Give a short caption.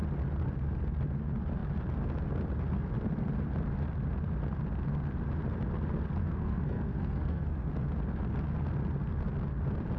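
Light aircraft's piston engine droning steadily in cruise, heavily mixed with wind rushing over the microphone of a camera mounted under the wing.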